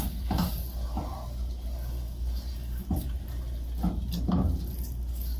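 Wooden spatula stirring ground meat in a large metal pot, with short scrapes and knocks against the pot, the loudest about four and a half seconds in. A low steady hum runs underneath.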